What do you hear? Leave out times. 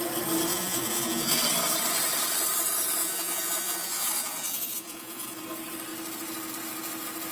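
Bandsaw cutting off the wood of an axe handle and its wedge where they stick out of the top of the axe head's eye, in two cuts.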